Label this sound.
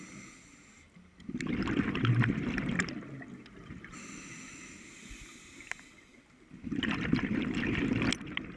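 scuba regulator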